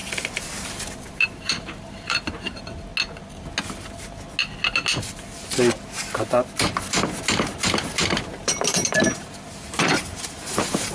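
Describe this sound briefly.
Metal tools tapping and clinking against a Toyota AE86 differential carrier, a string of sharp metallic taps, some ringing briefly. It is the sound of the side-bearing adjustment that moves the ring gear closer to the drive pinion to set backlash.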